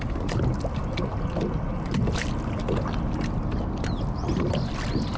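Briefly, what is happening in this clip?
Water lapping and knocking against the hull of a small boat moving slowly across a lake.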